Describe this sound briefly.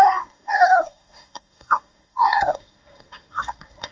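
Young puppies, about four weeks old, whining and squealing in high, wavering cries.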